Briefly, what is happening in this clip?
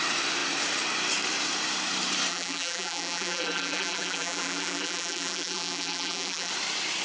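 Steady outdoor background noise, an even hiss with a faint high hum, broken by a few short sharp clicks.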